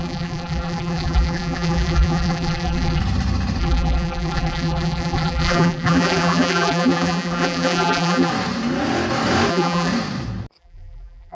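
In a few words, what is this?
car engine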